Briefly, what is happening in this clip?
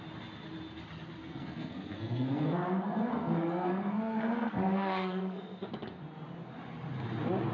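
Lamborghini Huracán supercars' V10 engines revving as they drive past one after another.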